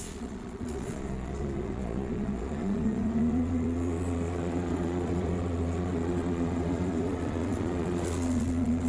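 Cummins Westport ISC-280 engine of a 2001 New Flyer D40LF transit bus, heard from inside the passenger cabin. It comes up from idle about half a second in as the bus pulls away, and the engine pitch climbs twice as the bus accelerates through the gears of its ZF Ecomat automatic transmission.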